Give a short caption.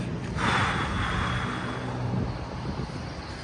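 Heavy truck's diesel engine running on the move.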